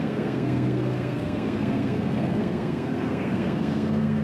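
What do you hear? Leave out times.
Steady low mechanical drone, with a few humming tones that shift slightly in pitch.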